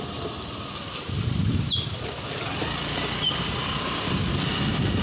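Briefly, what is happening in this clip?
Wind buffeting the microphone on a moving motorbike in the rain, over the bike's engine running.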